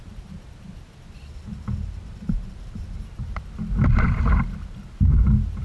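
Water splashing and knocking against a kayak's hull: a few light knocks, then two short, louder bouts of splashing a little past the middle.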